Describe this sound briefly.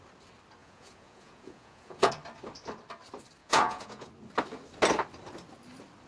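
Irregular sharp clicks, knocks and clunks of plastic bumper trim and its fasteners being worked off a pickup's rear steel bumper.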